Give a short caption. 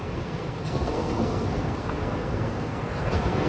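Ocean surf breaking and washing up a sand beach, splashing against rocks at the water's edge.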